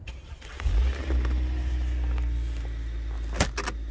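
A car engine starting about a second in and then running steadily at idle, followed near the end by a few sharp clicks from the snow-covered door handle and latch.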